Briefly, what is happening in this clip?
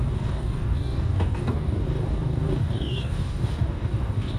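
Street traffic ambience: a steady low rumble of passing vehicles.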